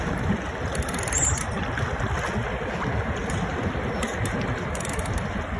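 Steady wind buffeting the microphone over the wash of sea water, with no distinct splashes.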